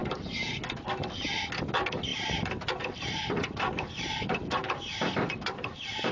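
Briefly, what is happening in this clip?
KAMAZ truck's diesel engine running, heard close up at the engine, with many irregular knocks and clicks over a steady noise. It is loud.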